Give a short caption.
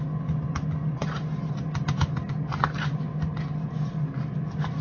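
Fingers pressing and turning a piece of tilapia in flour in a dark metal baking pan: irregular light taps and clicks against the pan, over a steady low hum.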